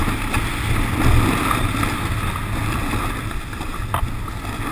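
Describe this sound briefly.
A snowboard sliding down a groomed slope, its base and edges hissing and scraping over packed snow in swells that rise and fade as it turns, with wind on the microphone.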